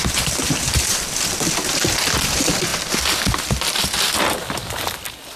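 Korean pine cones shaken loose from the top of a tall Korean pine, falling and striking the ground and branches in a rapid, irregular string of knocks and thuds that thins out near the end.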